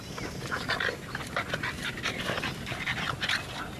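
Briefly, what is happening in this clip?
Dogs panting as they play: an American bulldog, a French bulldog and a bull terrier.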